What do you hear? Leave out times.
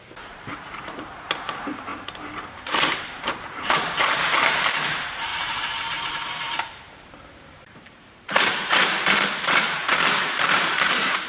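Two runs of rapid, loud clicking.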